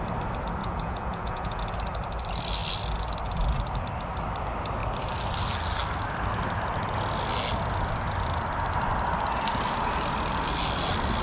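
Fishing reel being cranked as a hooked trout is reeled in: a fast, even run of light ticks that stops and restarts a few times, over a steady low rumble.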